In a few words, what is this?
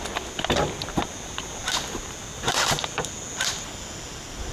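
handling noise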